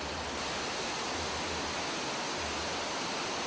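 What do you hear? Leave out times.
Waterfall: water pouring down a rock face and churning over boulders, a loud, steady rushing noise.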